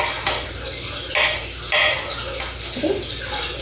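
Chef's knife knocking on a wooden cutting board while dicing onion: a few irregular taps, the two loudest about a second and a half and two seconds in.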